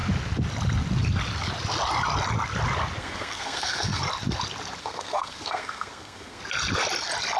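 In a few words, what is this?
water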